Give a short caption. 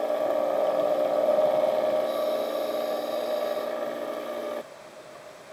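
Underwater sound through a camera housing: scuba regulator breathing and bubbles, rising and falling in patches over a steady low hum.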